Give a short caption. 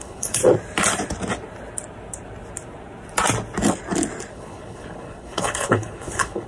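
Small plastic Lego pieces clicking and clattering as they are handled and snapped together, in scattered short clicks with gaps between them.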